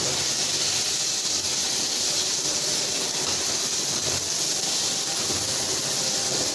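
Onions, capsicum, carrot and cabbage in oil, soy sauce and vinegar sizzling steadily in a metal karahi over a medium flame as they are stirred with a spatula, with two faint taps of the spatula on the pan.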